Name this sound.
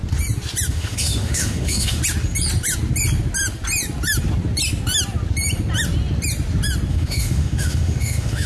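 bird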